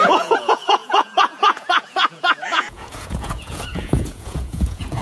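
A person laughing in quick, even bursts, about four a second, for about three seconds. Then a horse's hooves thud dully on soft dirt as it moves around a pen.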